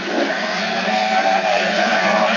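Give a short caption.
Modified underbone motorcycle engines running hard in a grasstrack race, their pitch wavering up and down as the riders work the throttles.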